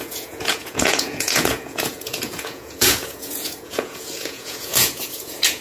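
Transparent plastic stickers being handled and peeled off their white backing sheet: crinkling of plastic and paper with a string of short sharp crackles, the loudest about three and five seconds in.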